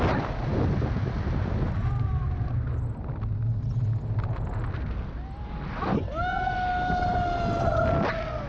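Heavy wind buffeting on an action camera's microphone in paragliding flight, a steady low rumble. A person calls out briefly about one and a half seconds in, then gives one long held cry about six seconds in.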